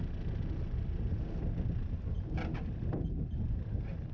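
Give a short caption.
Wind rumbling steadily on the microphone aboard a small fishing boat.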